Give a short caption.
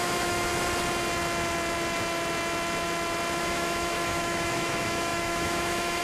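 Electric motor and propeller of an FPV model aircraft, heard from its onboard camera as a loud, steady whine over wind rush.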